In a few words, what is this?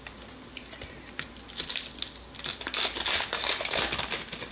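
card pack wrapper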